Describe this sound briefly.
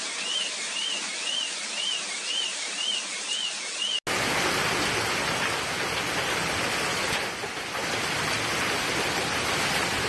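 Hail mixed with heavy rain pelting down: a dense, steady hiss of hailstones striking the ground, cars and foliage.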